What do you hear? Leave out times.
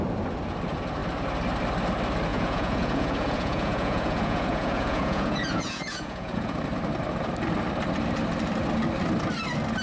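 Diesel train running along the line: steady, loud running and rail noise with a few short, faint squealing tones.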